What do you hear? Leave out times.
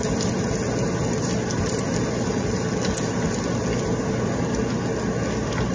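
Chopped garlic sizzling in oil in a ceramic-coated frying pan while a wooden spatula stirs and scrapes it.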